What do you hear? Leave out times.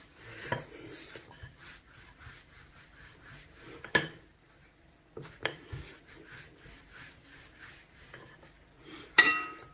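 Wooden rolling pin rolling out dough on a countertop: soft rubbing and scraping with scattered light knocks of the pin.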